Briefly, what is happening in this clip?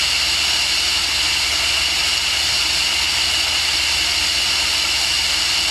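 Steady, unchanging motor and propeller noise from the aircraft carrying the camera, with a high whine and a low rumble of wind on the microphone.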